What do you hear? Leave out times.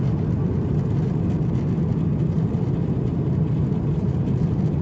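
Steady low drone inside the cabin of an Airbus A350-900 in flight: airflow over the fuselage and its Rolls-Royce Trent XWB engines, heard through the cabin wall by the window seat.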